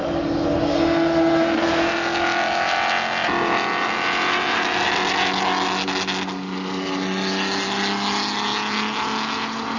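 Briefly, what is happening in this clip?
Engines of vintage pre-war race cars running hard on the track, their pitch changing several times.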